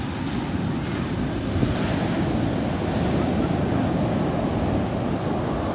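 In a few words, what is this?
ocean waves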